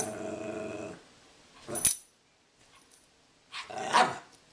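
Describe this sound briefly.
Two rat terriers play-fighting.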